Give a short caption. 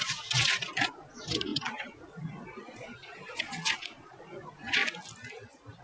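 Irregular short scratchy clicks and scrapes, about ten of them.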